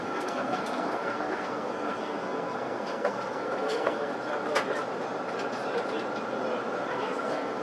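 Melbourne tram running along its rails: a steady rolling rumble of wheels on track with a steady high hum, and a couple of sharp clicks about halfway through.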